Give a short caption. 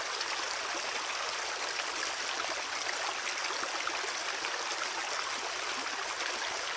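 Steady rushing noise of flowing water, like a stream, even in level throughout.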